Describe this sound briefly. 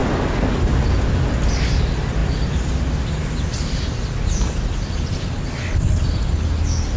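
European starlings and house sparrows chirping and calling.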